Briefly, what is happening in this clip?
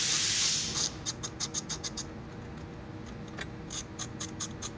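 A socket ratchet wrench with an extension ratcheting off the 10mm mirror-mount nuts.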